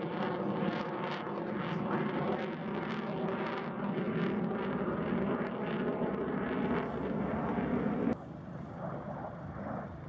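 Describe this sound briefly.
Lockheed Martin F-22 Raptor's twin F119 turbofan engines: loud, continuous jet noise as it manoeuvres overhead, with bands of tone that slowly glide down and back up in pitch.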